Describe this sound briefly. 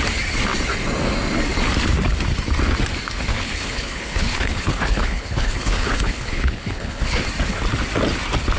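Mountain bike riding down a dirt trail: tyre noise and the bike rattling, with many sharp knocks over bumps and roots, over a steady rumble of wind on the microphone.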